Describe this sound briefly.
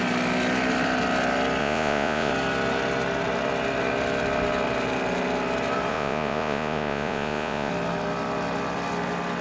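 An engine running steadily, its pitch drifting slightly up and down.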